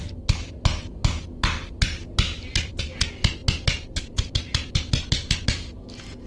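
Stone pestle pounding shallots and ginger in a stone mortar: a steady run of knocks, about two or three a second, speeding up to about five a second around halfway and stopping near the end.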